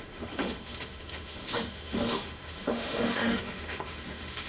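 Scattered light knocks, taps and rubbing as a wooden block, a steel pry bar and a nylon strap are handled and taken off a refrigerator cooling unit.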